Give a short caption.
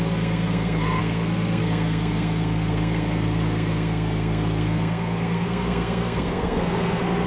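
Kubota U17 mini excavator's diesel engine running steadily while its hydraulics swing and lift concrete slab chunks, the engine note shifting with the load.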